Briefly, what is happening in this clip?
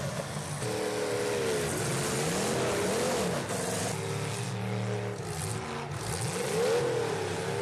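Several demolition derby cars' engines revving hard at once, their pitch swinging up and down constantly as the cars accelerate and push against each other.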